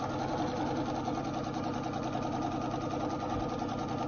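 Sewing machine starting up and then running at a steady speed, the needle stitching rapidly as it sews chenille bias tape down onto quilt fabric.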